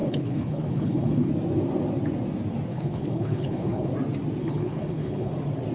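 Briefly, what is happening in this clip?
Steady low rushing noise.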